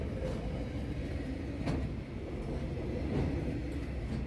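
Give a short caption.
Container wagons of a KiwiRail freight train rolling past close by: a steady low rumble of wheels on rail, with clicks and clanks over the rail joints now and then.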